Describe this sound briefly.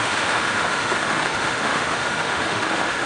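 Heavy rain falling steadily, a continuous even hiss.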